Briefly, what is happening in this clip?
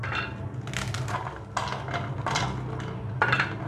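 Crisp fried kara sev (gram-flour murukku strands) being snapped by hand into short pieces.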